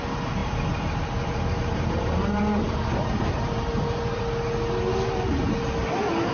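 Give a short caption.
Holstein cattle in a metal livestock trailer.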